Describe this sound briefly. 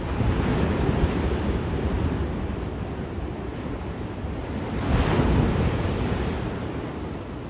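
Pacific Ocean surf breaking and washing over shoreline rocks.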